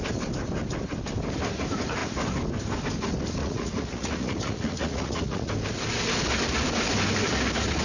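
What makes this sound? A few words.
steam locomotive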